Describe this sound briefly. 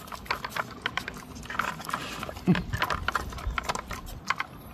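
Dog licking and nosing kibble out of a layered hamburger-shaped treat puzzle toy: scattered light clicks and rattles of the toy's layers and kibble.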